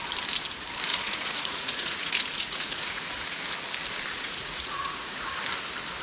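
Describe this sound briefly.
Water spraying onto leaves and soil while garden plants are watered: a steady hiss with many small crackles.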